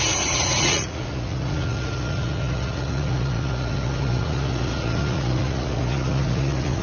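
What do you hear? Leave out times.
Cookware bowl polishing machines running, their electric motors giving a steady low hum under a high hiss.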